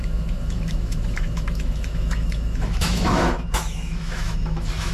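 Tap water splashing over hands into a stainless steel washbasin, with small clicks and drips and a louder gush a little after two and a half seconds in, over a steady low hum.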